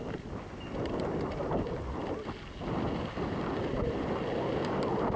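Mountain bike rolling fast along a dry dirt singletrack: tyres crunching over dirt and leaf litter, wind buffeting the microphone, and the bike rattling over the bumps, with a couple of sharper thumps in the second half.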